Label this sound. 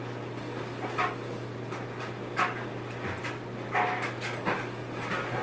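scissors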